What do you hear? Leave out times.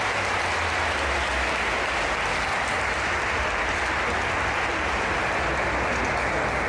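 Spectator crowd in a sports hall applauding after a point, a dense, steady clapping that lasts the whole time.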